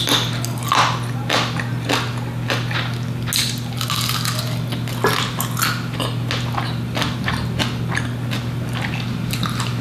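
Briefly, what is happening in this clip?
Close-up eating sounds: biting and chewing chicken wings, with irregular sharp mouth clicks throughout, over a steady low hum.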